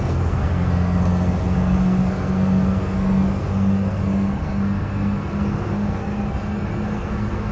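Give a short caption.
Old bus's diesel engine pulling under load, heard from inside the cabin, with a loud exhaust note that grows louder.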